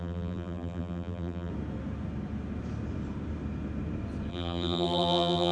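Steady low hum with no voice while the congregation is bowed. About four and a half seconds in, the imam's voice begins a long chanted call, the signal for the worshippers to rise from bowing.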